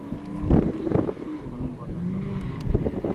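BMW E36 race car's engine running in a slalom run, its pitch rising and falling as the driver lifts off and gets back on the throttle between the tyre gates. Several loud thumps stand out, one at the start and one about half a second in.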